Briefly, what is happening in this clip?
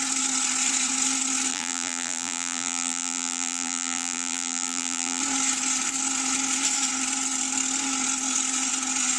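Automatic circumferential seam welder welding around a rotating air-pressure tank: a steady hum with the hiss of the welding arc.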